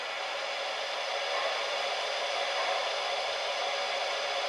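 Steady, even hiss from a Lionel PRR S2 steam turbine O-gauge model locomotive standing still.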